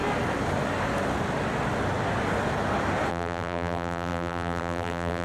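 Cat 385C L hydraulic excavator's diesel engine running steadily, heard from across a construction site as a constant low drone.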